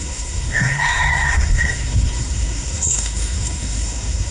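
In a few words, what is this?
rooster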